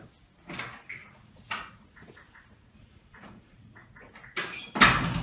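Room door being handled: scattered latch clicks, then a loud sudden thud of the door about four and a half seconds in that cuts off abruptly, and a few sharp knocks on the door near the end.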